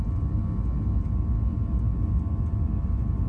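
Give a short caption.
Boeing 737-800's CFM56 jet engines running steadily, heard from inside the passenger cabin: a loud, even low rumble with a steady whine over it.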